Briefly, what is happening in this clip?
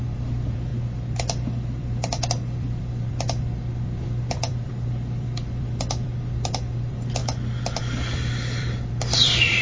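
Scattered computer keyboard and mouse clicks over a low steady hum.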